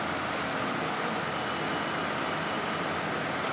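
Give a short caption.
Steady background noise, an even constant hiss.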